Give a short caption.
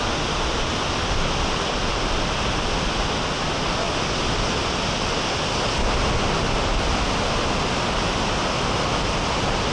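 Small Great Lakes waves breaking and washing toward shore.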